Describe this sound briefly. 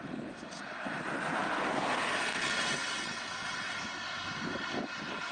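Farm tractor's diesel engine running steadily as the tractor drives across the field, a droning note with a whine that swells as it comes closer.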